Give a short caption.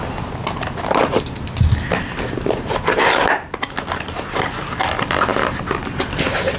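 Packaging rustling and crinkling as hands unpack small accessories from a cardboard box, with irregular clicks and light knocks.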